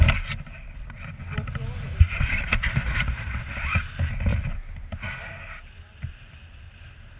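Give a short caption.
Wind rushing and buffeting over an action camera's microphone on a tandem paraglider in flight, with a person's voice heard over it at times.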